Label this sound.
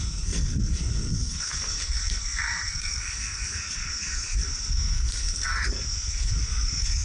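crow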